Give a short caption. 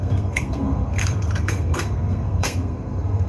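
Raw eggs being cracked one after another into a ceramic bowl.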